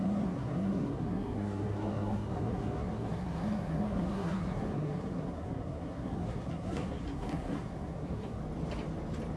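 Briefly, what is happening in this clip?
Diesel engine of a double-decker bus heard from the lower deck.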